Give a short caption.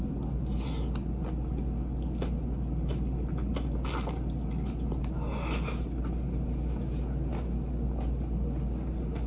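Wet chewing and crunching of a mouthful of spinach salad with bean sprouts and ranch, with short clicks and scrapes of a plastic fork in the salad bowl, over a steady low hum.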